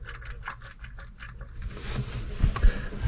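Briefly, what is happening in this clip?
Light metallic clicks and taps of parts being moved inside an open tractor gearbox.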